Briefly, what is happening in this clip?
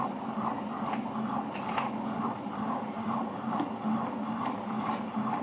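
Table-top wet grinder running with a steady hum and a regular churning rhythm as its drum turns against the stone rollers. Over it, urad dal batter is scraped out of the steel drum by hand, with occasional sharp clicks and scrapes against the drum and a steel bowl.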